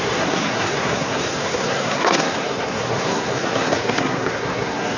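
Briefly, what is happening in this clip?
Sea waves washing and splashing against the rocks of a breakwater, with wind buffeting the microphone.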